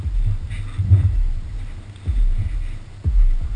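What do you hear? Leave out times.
Wind buffeting the camera's microphone: a low rumble that rises and falls in gusts.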